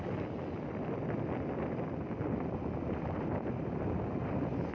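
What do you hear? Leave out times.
Wind buffeting the microphone of a camera on a moving open vehicle, a steady rushing noise with vehicle and road noise mixed in.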